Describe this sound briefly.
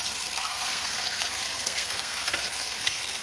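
Potato and taro pieces sizzling in oil and a little water in a karahi, with a metal spatula stirring them and scattered light clicks against the pan.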